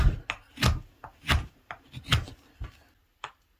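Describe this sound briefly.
Mora knife shaving thin curls off a wooden spatula blank.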